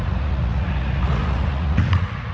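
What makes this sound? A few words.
basketball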